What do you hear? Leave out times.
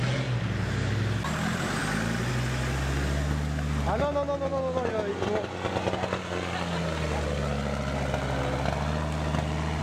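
Land Rover Defender 4x4's engine revving up and down again and again as it pushes through deep, rutted mud on a slope.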